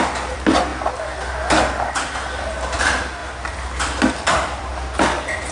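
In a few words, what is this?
spatula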